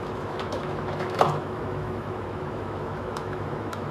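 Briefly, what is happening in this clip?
Small plastic toy pieces handled.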